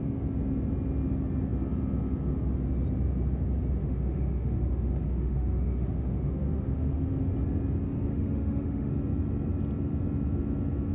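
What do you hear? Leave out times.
Steady cabin drone of an Airbus A319 in flight: its CFM56 turbofan engines and the rush of air over the fuselage, with a low, even hum that holds steady throughout.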